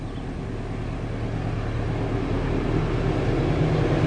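Approaching CC 201 diesel-electric locomotive, its engine a steady low hum that grows steadily louder as the train nears.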